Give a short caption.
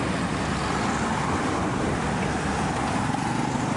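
Street ambience of steady road traffic with people's voices mixed in.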